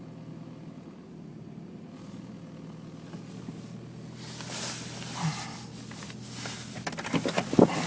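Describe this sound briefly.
1998 Audi A4 B5's 1.8-litre petrol four-cylinder idling steadily just above 1000 rpm, a fast idle shortly after a cold start at about −22 °C, heard from inside the cabin.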